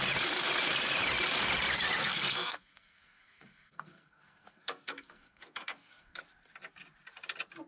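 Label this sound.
cordless drill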